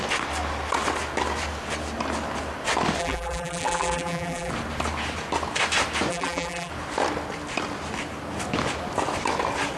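Tennis ball struck with a racket in a baseline rally, a sharp hit roughly every three seconds and loudest about a second and about four seconds in, with fainter hits and bounces in between. Shoes shuffle and scuff on the clay court between strokes.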